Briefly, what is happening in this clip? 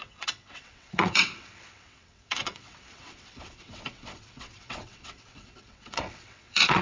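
Handling noises from reinstalling a microwave's control circuit board: irregular clicks, knocks and scraping of the board, its sheet-metal bracket and a screwdriver.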